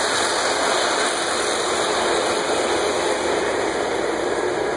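Several model trains running on a layout's tracks, a steady rolling noise with no breaks.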